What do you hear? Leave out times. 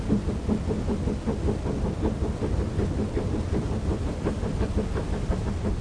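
Narrow-gauge steam train running past at a distance, heard as a steady low rumble mixed with wind buffeting the microphone.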